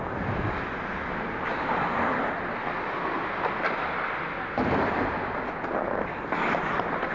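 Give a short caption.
Ice hockey skates scraping and carving on the ice, with frequent sharp clacks of sticks and puck.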